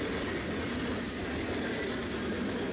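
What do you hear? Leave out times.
Freight train of open-top hopper cars rolling past close by: steady loud noise of steel wheels running on the rails.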